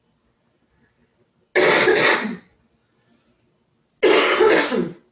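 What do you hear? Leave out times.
A woman coughing.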